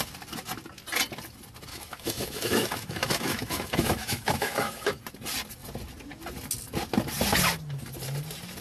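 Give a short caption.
Unpacking a dust collector from a large cardboard box: cardboard and plastic wrapping rustle, with irregular knocks and clatter as parts are lifted out and set down on the workbench.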